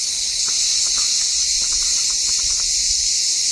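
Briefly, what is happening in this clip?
A dense chorus of cicadas makes a steady, unbroken high-pitched buzz.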